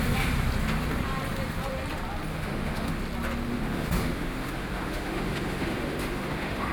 Rainy Day, Traffic Sound, Market selling fruits and vegetables, Binaural recordings, Zoom H4n+ Soundman OKM II